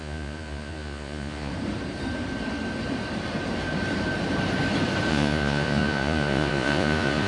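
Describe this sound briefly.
Train hauled by locomotive 1433 approaching and passing alongside the platform.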